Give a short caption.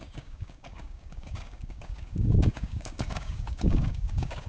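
A horse's hooves beating on sand arena footing at a canter.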